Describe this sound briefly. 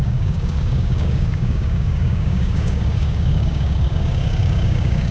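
Wind buffeting the microphone: a steady, heavy low rumble, with a few faint short high tones over it.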